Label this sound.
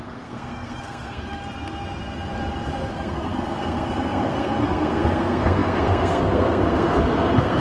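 tram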